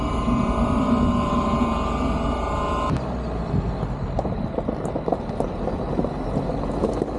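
A car driving over a dirt road, its running noise carrying a steady hum of several tones. About two and a half seconds in this cuts off abruptly to tyres rolling over loose gravel: a rough rumble with scattered crackles.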